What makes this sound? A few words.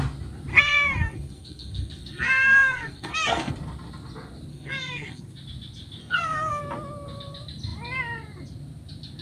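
cat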